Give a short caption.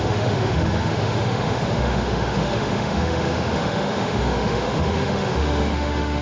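Wind buffeting the microphone in irregular gusts of low rumble over a steady rushing noise.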